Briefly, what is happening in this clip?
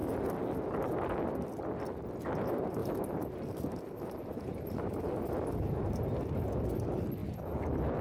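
Hooves of a ridden horse clip-clopping along a dirt and grass track at a walk, with wind buffeting the microphone.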